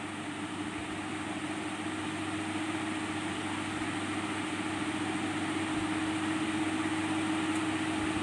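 A steady electrical hum with an even low tone under a faint hiss, unbroken throughout.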